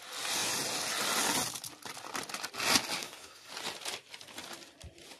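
Black sunflower seeds poured from a plastic bag onto a plate of mixed nuts. After a sharp knock at the start, the bag crinkles and the seeds rustle steadily for about two seconds, then a patter of scattered ticks dies away as the last seeds fall and settle.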